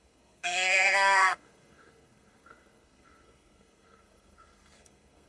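A single loud deer bleat, a nasal pitched call lasting just under a second, about two-thirds of a second in; faint high chirps follow.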